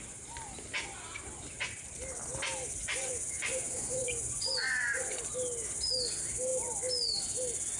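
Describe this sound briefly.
Birds chirping and calling, with a steady high insect hiss behind them.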